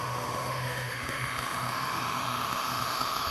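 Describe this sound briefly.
Hobao Mac 28 two-stroke nitro engine in a Hyper 8 buggy running steadily at idle, tuned rich on its first run after a complete rebuild.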